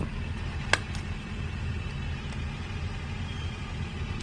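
Small metal clicks from hand work at an outboard lower unit's vent screw: one sharp click about a second in, a fainter one just after, and a few faint ticks later, over a steady low rumble.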